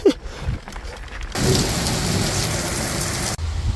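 Two short, loud cries falling in pitch right at the start, then a steady rush of heavy rain for about two seconds that cuts off suddenly, followed by a low rumble.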